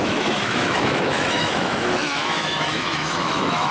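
Motocross bike engines running hard as riders race through the corners, the pitch rising and falling repeatedly as they rev and shift, most clearly from about halfway through.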